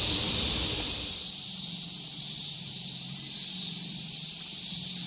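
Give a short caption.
Chorus of summer insects in the woods, a steady high-pitched drone.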